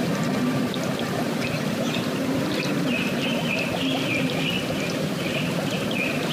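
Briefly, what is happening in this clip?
Steady trickling, pouring water.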